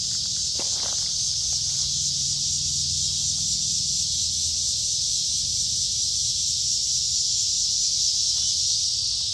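Chorus of cicadas: a steady, unbroken high buzzing drone. A couple of faint footsteps on the wet creek bed, about half a second in and near the end.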